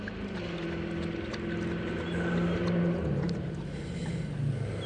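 A motor engine hum, getting gradually louder while its pitch slowly drops, like a vehicle passing nearby.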